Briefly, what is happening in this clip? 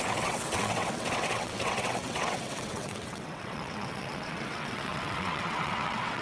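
Gauge 1 model trains running on the layout track: a steady noisy rumble of wheels on rails.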